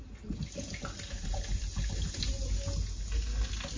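Cola being poured from a can into a metal mixing bowl of dry cake mix: a faint, steady pour starting about half a second in.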